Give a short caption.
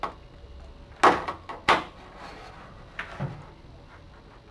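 Scattered light knocks and clatters of cleaning equipment and a computer mouse being handled and set down on a desk, about eight in all.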